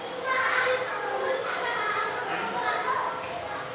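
Children's voices chattering and calling out as they play.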